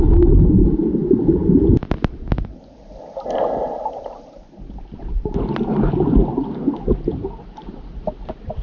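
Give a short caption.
Water rushing and gurgling around an underwater camera as a snorkeler swims, heard muffled and low, with scattered small clicks.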